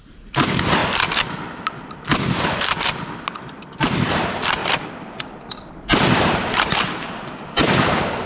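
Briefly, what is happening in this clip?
Benelli SuperNova Tactical 12-gauge pump-action shotgun firing.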